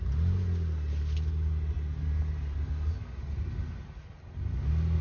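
Jeep Wrangler engine revving under load as it crawls over rocks. The revs rise about half a second in, hold, ease off briefly, then rise again near the end.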